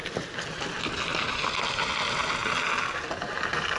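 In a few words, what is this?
bicycle tyres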